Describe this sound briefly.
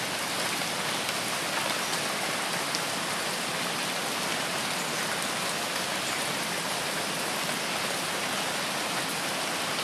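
Steady rain sound, an even hiss without rhythm.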